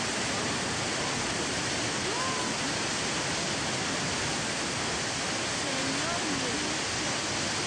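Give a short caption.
Large waterfall plunging into a gorge: a loud, steady rush of falling water. Faint voices of people nearby come through now and then.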